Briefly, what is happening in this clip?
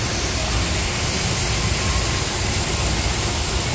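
Steady hissing background noise with a fluttering low rumble; no bird calls stand out.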